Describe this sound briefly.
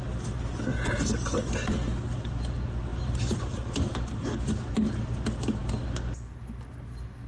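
Plastic bag crinkling and rustling as the packaged fuel pump assembly is handled, with many sharp crackles.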